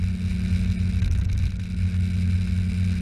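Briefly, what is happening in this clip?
Moped or scooter engine running steadily while riding, with road and wind noise.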